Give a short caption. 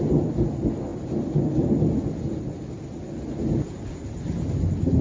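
Thunder rolling in long low rumbles that swell and fade several times.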